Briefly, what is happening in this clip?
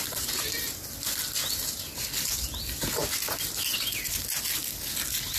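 Goats' hooves giving faint, scattered clicks and scrapes on concrete and tree bark.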